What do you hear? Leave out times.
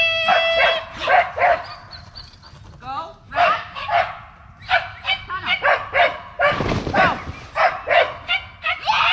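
A dog barking excitedly in fast runs of short, high barks.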